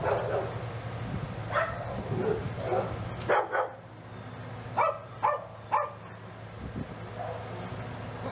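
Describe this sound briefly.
A dog barking in short, high yips, in quick runs of two to four with pauses between.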